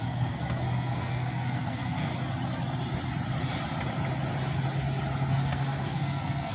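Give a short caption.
Small boat engine running steadily, a low even hum with water and wind noise behind it.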